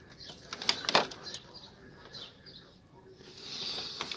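Small plastic and metal clicks and rustling as a stuck H7 halogen bulb is wiggled and pulled out of a BMW E60 headlight housing by hand. There is a sharp click about a second in, and rustling near the end.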